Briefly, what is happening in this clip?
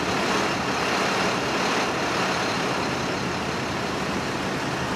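Busy city street traffic: buses and cars running through an intersection, with a steady engine hum carrying several held tones.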